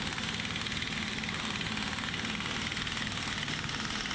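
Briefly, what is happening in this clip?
Power impact wrench hammering steadily as it turns the screw of a ball joint press, forcing the metal sleeve out of a rubber suspension bushing.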